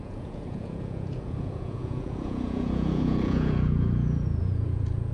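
A motor vehicle passing close by: engine and road noise swell to a peak about three and a half seconds in, then fade away.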